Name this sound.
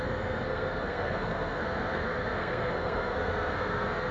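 ATV engine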